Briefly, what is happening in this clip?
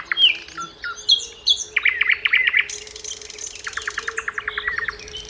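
Several songbirds singing, with repeated chirps and fast trills.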